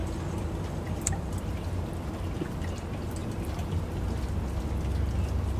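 Steady low background noise with faint scattered ticks, and one sharper click about a second in.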